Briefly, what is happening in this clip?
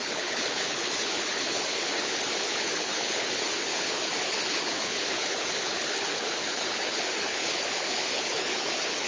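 Elephant Falls' cascade rushing over rock: a steady, unbroken rush of falling water with a hiss-like upper edge.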